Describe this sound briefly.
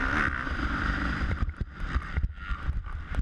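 Kawasaki KX250F single-cylinder four-stroke motocross engine heard from on the bike under race riding, its note rising and falling over and over as the throttle is worked and gears change, with brief dips where the throttle is rolled off.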